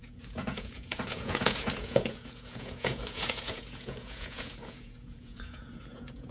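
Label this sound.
shrink wrap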